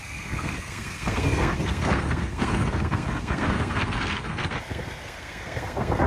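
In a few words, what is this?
wind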